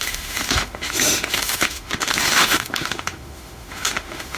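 Soft plastic baby-wipe packet crinkling and rustling as it is handled and pulled open, with a couple of sharp clicks, about a second in and again near the end.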